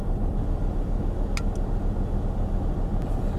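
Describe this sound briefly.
A vehicle engine idling: a steady low rumble that pulses evenly.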